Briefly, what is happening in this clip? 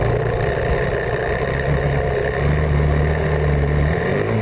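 Dirt bike engine on a trail ride, its pitch climbing and dropping over and over as the throttle is worked and gears change, with wind rushing across the microphone.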